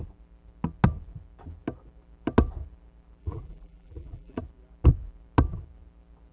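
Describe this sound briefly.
Hard plastic Playmobil tower pieces knocking and clicking as they are handled and pressed together by hand. The knocks come as an irregular string of sharp strikes.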